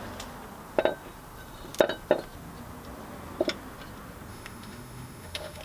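About four light metal clinks and taps as a flywheel is fitted onto the crankshaft and its bolts are started by hand, over a faint low hum.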